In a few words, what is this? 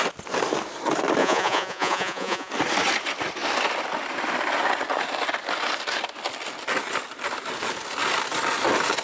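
snow crunching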